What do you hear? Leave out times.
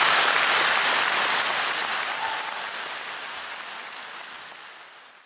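Large audience applauding.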